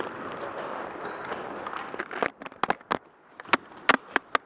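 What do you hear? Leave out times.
Ice hockey skating on a rink, heard from a helmet-mounted camera: a steady rush of noise from skates on the ice.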